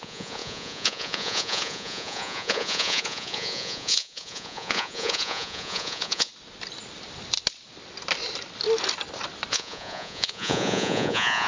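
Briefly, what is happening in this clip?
Dry twigs snapping and crackling in many sharp clicks.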